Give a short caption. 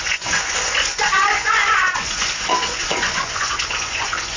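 Battered banana slices deep-frying in hot oil in a wok: a steady sizzle full of fine crackling spatters.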